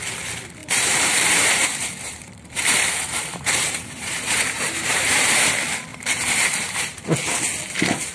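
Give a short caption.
A clear plastic bag crinkling and rustling as hands handle it, in several long bursts with short breaks between.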